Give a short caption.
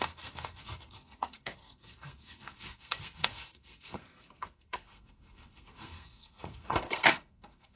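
Bone folder and fingers rubbing and scraping on cardstock in a run of short, uneven strokes, burnishing glued tabs down inside a card box.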